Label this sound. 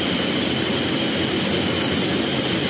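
factory machinery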